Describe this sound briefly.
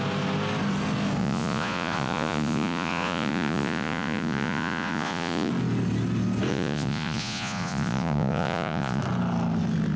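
Rock bouncer buggies' engines revving hard as they race around a dirt motocross track, the pitch rising and falling over and over with throttle and gear changes.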